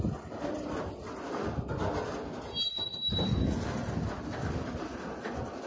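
Freight cars of a CSX train (centerbeam flatcars loaded with lumber) rolling past close by, their wheels rumbling over the rails, with a brief high wheel squeal about two and a half seconds in.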